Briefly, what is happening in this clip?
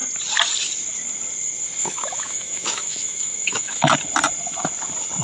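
Steady high-pitched chorus of night insects.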